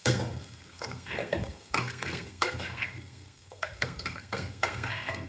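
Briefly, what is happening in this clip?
Hot tempering oil sizzling loudly with crackles as it hits cooked bottle gourd kootu.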